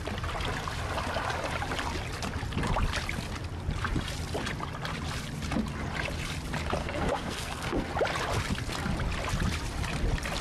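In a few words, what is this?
canoe paddle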